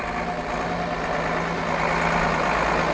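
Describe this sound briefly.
Mercedes-Benz Unimog U1400's six-cylinder diesel engine working as the truck crawls over rough off-road ground, growing louder as it comes close, with a steady whine over the engine.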